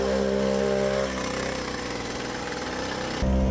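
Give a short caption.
Two-stroke petrol cut-off saw engine fitted to a ride-on toy car, running hard while the car drives.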